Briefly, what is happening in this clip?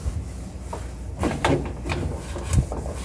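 LG side-by-side refrigerator's door-open alarm beeping.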